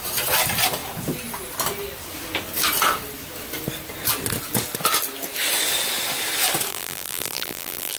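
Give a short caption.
Scattered light clicks and small rattles of dry twigs and cardboard tubes being moved about in a pet bed where a rabbit is nosing among them, with brief rustling.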